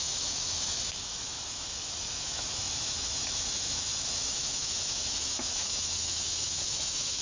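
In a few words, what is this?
cicadas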